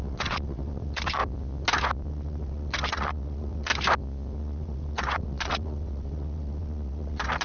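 Rifle shots fired from a helicopter, about a dozen sharp cracks in irregular singles and quick pairs, over the helicopter's steady low drone.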